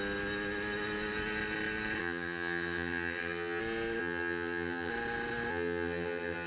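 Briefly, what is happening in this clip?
Yamaha RX-King 135 cc two-stroke single on an aftermarket exhaust, heard from the rider's seat under way.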